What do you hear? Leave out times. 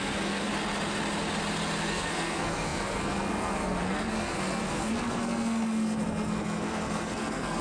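1984 Audi 4000 race car's engine heard from inside the stripped, caged cabin, running steadily under power.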